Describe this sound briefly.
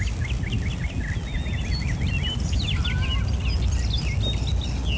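Songbirds chirping in quick runs of short notes over a steady low outdoor rumble.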